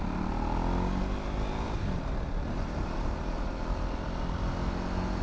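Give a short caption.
Motorcycle engine on the move, revving up and easing off several times so that its pitch rises and falls in long sweeps, over a steady low rush of wind.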